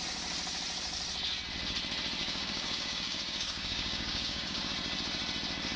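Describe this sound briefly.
Engine-driven circular saw bench ripping coconut wood.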